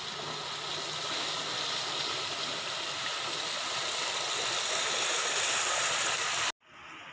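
Bicycle wheels splashing through shallow floodwater, a steady rushing spray that grows louder as the bikes come close. It cuts off abruptly about six and a half seconds in, leaving a quieter hiss of water with a couple of small knocks.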